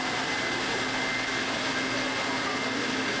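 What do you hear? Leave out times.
Electric stand mixer running at high speed with a steady motor whine, beating egg yolks and sugar.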